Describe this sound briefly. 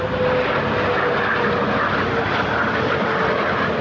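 Four-engine jet airliner passing low overhead with its landing gear down, which aviation fans take for NASA's Douglas DC-8: steady jet-engine noise with a thin whine that drifts slightly down in pitch.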